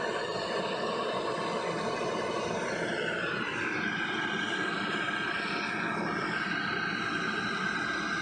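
MAPP gas torch flame hissing steadily as it melts fine silver in a melting dish. A steady high whistling tone comes in about halfway through.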